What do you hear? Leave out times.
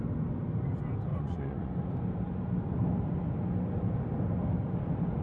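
Steady road and wind noise inside a car cabin at freeway speed: a low rumble from the tyres on the road.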